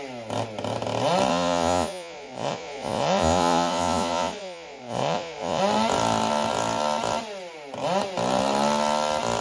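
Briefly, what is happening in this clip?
Large two-stroke chainsaw with a 24-inch bar.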